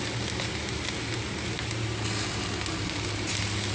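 Chicken thighs sizzling on a hot grill grate, a steady hiss broken by scattered sharp pops of spitting fat, with a faint steady low hum underneath.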